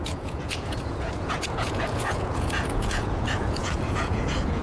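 A dog panting and whimpering in quick, short breaths.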